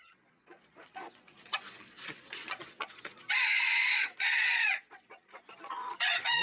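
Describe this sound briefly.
Gamecock roosters crowing.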